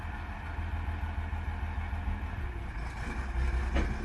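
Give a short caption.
Sterling Acterra crane truck's diesel engine running steadily at idle.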